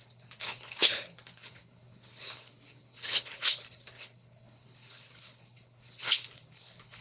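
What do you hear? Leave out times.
Rose stems being stripped of their leaves.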